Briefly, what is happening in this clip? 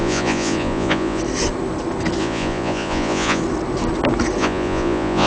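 Handling noise: scattered light clicks and short rustles, with no steady rhythm, as a stitched cloth sample is moved about by hand. They sit over a steady low hum.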